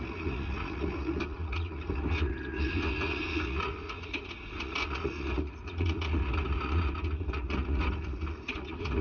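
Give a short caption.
Off-road buggy's engine running hard under load as it climbs a rocky hill, the revs swelling and dropping again and again.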